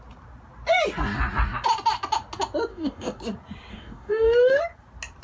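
A baby laughing in bursts: a rising high-pitched laugh about a second in, a run of giggles after it, and another rising laugh near the end.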